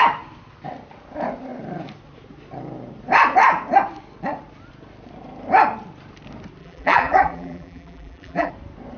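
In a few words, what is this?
dog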